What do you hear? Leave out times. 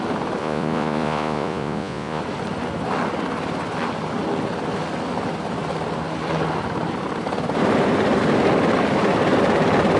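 Navy MH-60 Seahawk helicopter hovering close by, its rotor and turbine engines running loud and steady.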